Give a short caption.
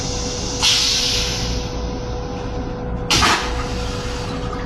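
Running noise inside an M7 electric railcar, a steady hum with a faint constant tone.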